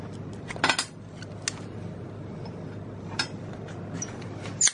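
Metal parts clinking and tapping against each other several times, over a steady low machine hum that cuts off suddenly near the end.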